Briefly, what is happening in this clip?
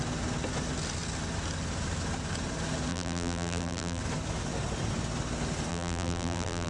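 Small off-road vehicle engine running steadily at a low, even speed, heard from on board while the vehicle drives slowly along a dirt trail.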